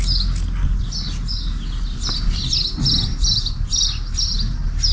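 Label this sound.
bird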